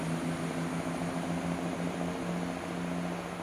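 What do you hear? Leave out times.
Class 170 Turbostar diesel multiple unit running into the station.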